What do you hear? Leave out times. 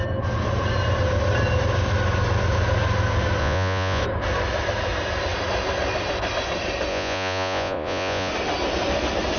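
Canadian Pacific freight train passing.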